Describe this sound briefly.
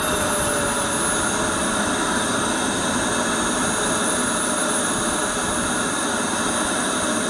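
Radio-controlled model jet's turbine engine running steadily with a high whine and a strong hiss.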